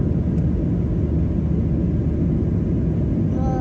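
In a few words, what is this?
airplane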